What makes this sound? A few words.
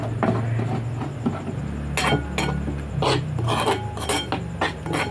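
mortar and pestle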